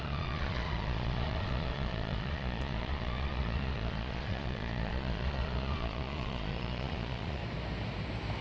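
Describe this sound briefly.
Class 60 diesel locomotive's engine running under load as it pulls a freight train away, a steady deep drone.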